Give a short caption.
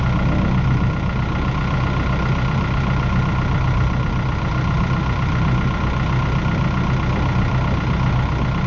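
Diesel engine of a 2013 Wirtgen W 50 DC road milling machine idling steadily, heard up close at the open engine compartment.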